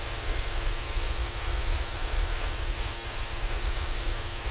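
Loud, steady static hiss with a low hum under it, unchanging throughout.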